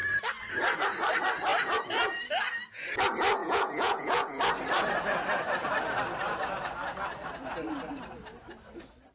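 Dog barking in quick, repeated barks: a barking recording played from a hidden Bluetooth speaker as a prank to startle passers-by. The barking fades in the second half and cuts off just before the end.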